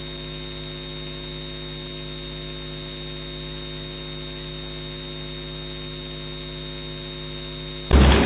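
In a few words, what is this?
mains hum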